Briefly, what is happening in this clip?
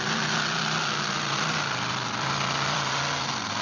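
Modified pulling tractor's multiple engines running flat out under load, the pitch wavering up and down as it pulls.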